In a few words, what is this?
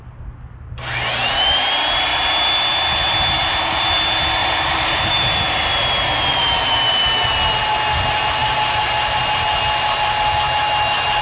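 mag drill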